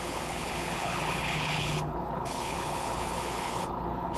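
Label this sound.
airbrush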